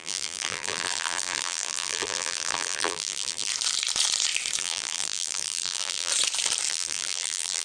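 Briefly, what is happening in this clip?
A few light clicks.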